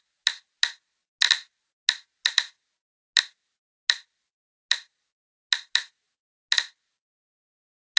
This is an edit of a recording of a real Geiger-Müller-counter, detecting normal background radiation. The reading of the Geiger-Müller-Counter was averaging at around 0,13 µS/hour (read: "micro-sieverts per hour"). The recording was then cut into eight equal-length parts and overlayed with itself, to create the sound the Geiger-Müller-counter would produce when reading 1 µS/h. This reading would still not be dangerous but concerning.
The recording was taken with two small-diaphragm condenser microphones in XY-configuration. The recorded signal was processed with a noise gate, to eliminate background hiss. No further processing was applied.